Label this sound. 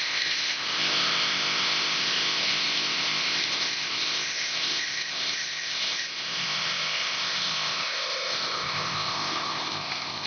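angle grinder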